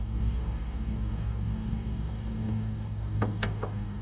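Steady chirring of outdoor insects over a low, steady hum. About three and a half seconds in come a few light clicks of a metal bracket against the truck's windshield frame.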